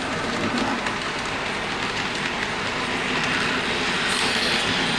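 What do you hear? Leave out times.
Sound decoder in an N gauge Revolution Trains Class 321 electric multiple unit model, playing electric-train running sounds through the model's small speaker, mixed with its wheels running on the track. The sound is steady throughout.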